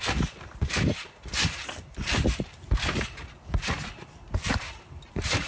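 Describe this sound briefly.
A person bouncing on a trampoline.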